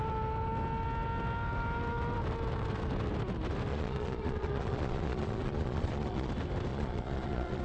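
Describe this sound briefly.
Onboard sound of a middleweight sport bike's engine at track speed, heard over heavy wind rush.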